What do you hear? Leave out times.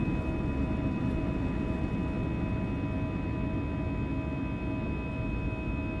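Airbus A320's CFM56-5B jet engines at take-off thrust heard inside the cabin: a loud, steady roar with several steady whining fan tones (buzzsaw noise) over a rumble.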